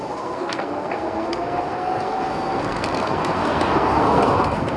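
Electric scooter's motor whining and rising in pitch as it speeds up, over rushing wind on the microphone that swells about four seconds in.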